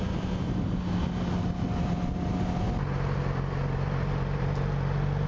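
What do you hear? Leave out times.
Yamaha inline-four sportbike engine running at a steady cruise, with heavy wind and road noise over the microphone.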